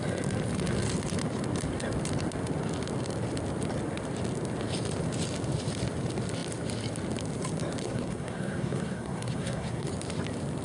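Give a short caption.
Small fire of grass tinder and twigs crackling in a Dakota fire hole.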